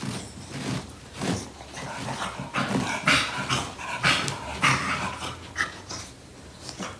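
A 15-year-old cocker spaniel rubbing and rolling on carpet: irregular rasping scrapes of fur and body against the pile, about every half second, with low grunting noises from the dog. It dies down near the end.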